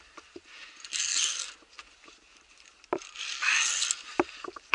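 Metal carabiners and gear clinking and knocking against the steel safety cable and wooden posts of a ropes-course obstacle, a handful of sharp clicks mostly in the second half, with two short hissing rustles about a second in and past the middle.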